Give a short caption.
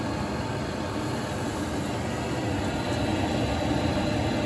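Row of gas burners firing under metal bowls of beyran soup, a steady low rushing noise of the flames.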